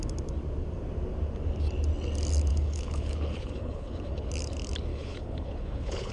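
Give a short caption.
A hooked peacock bass thrashing and splashing at the water's surface in several short bursts.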